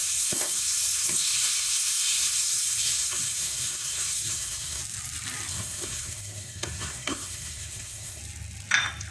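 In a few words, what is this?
frying fat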